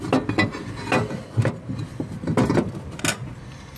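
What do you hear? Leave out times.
Irregular metal clinks, knocks and rattles of a ratchet, socket and steel mower blade as the blade is fitted and tightened back onto its spindle under a John Deere Z345R deck. They come in bursts with pauses between.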